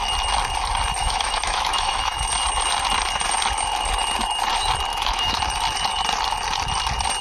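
Plastic toy police helicopter pushed by hand along a rough concrete wall. Its wheels and toy mechanism give a steady, rapid rattling buzz that stays even throughout.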